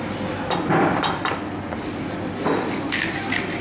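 Tabletop spice grinder being twisted by hand over a plate, giving short dry grinding crackles: a few about a second in, then a quicker run of them near the end.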